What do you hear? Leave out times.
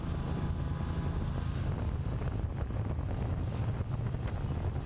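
Snowmobile engine running steadily as the machine travels over the snow, heard from on board.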